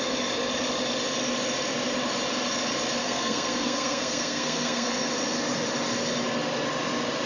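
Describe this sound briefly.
A machine running steadily and loudly, with several steady whining tones over a dense hiss.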